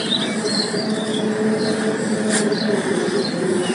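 Small birds chirping outdoors, a scatter of short high chirps that come thickest in the first second, over a faint steady low hum. Picked up by a smartphone's microphone during a mic test.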